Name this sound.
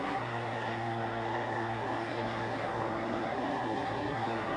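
excavator engine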